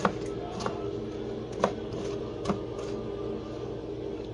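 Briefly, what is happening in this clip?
Kitchen knife cutting a tomato on a plastic cutting board.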